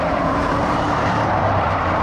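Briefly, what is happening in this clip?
A pack of Ford Crown Victoria dirt-track race cars with V8 engines running together on the track, a loud, steady drone whose engine tones rise and fall as the cars circle.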